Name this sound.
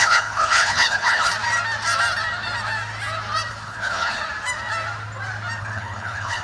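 goose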